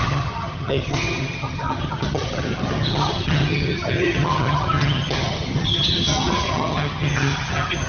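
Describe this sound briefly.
Volleyballs being hit and bouncing on a hardwood gym floor at an irregular pace, with short high-pitched squeaks and background voices, echoing in a large sports hall.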